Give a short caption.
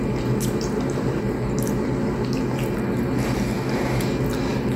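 Close-up eating sounds of a person eating fufu and chicken stew by hand: wet chewing and squishing with many small mouth clicks, over a steady low background hum.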